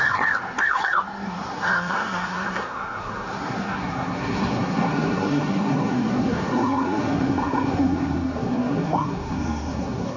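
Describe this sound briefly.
Emergency vehicle sirens on passing police cars.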